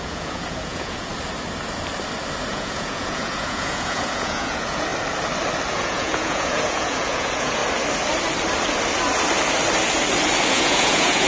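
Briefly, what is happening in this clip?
Fountain jet splashing into a stone basin.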